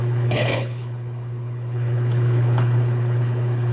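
A steady low hum runs under a simmering stew in a stainless steel pan. About half a second in comes a brief clatter of cookware, and near three seconds a single light tap as a spatula stirs the pan.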